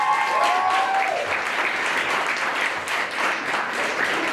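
Audience applauding steadily, with a couple of long held cheering voices over it in the first second or so.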